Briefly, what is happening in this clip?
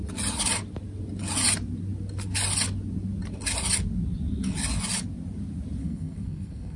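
Steel billhook blade stroked across a sharpening plate to hone its bevelled edge along the straight part.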